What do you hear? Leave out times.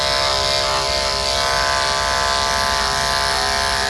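Andis AGC two-speed electric dog clipper running with a steady hum as it shaves through a dense, thick coat.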